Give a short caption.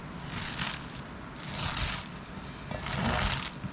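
Hands squeezing and kneading shredded raw cabbage in a stainless-steel bowl.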